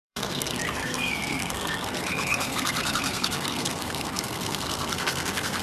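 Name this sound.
water trickle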